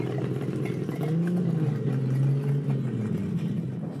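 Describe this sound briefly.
Nissan Skyline's engine running and revving.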